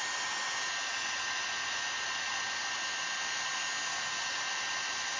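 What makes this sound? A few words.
heat gun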